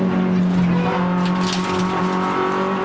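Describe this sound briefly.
Rally car's engine heard from inside the cabin, held at high revs on the straights and dropping and climbing again several times as the driver lifts off, brakes and changes gear for the bends.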